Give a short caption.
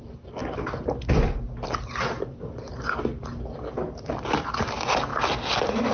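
Mouthfuls of powdery, slushy ice being chewed close to the microphone.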